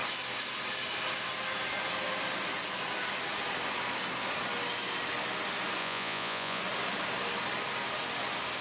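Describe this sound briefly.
Vegetable cutting machine running steadily: a constant mechanical hiss with a faint hum under it, unchanging throughout.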